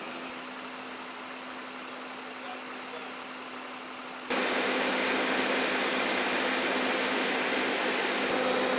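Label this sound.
engine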